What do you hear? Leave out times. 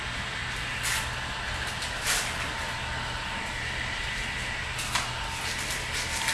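Low steady hiss with a few faint, brief rustles as a fabric strap is fastened and adjusted around a leg.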